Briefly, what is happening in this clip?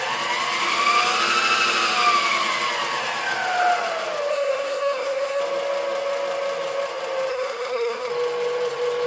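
Sieg SC3 mini lathe starting up after a few clicks.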